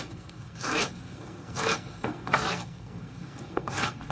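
Sharp scissors cutting through excess carbon fibre cloth: about five short cuts, roughly a second apart.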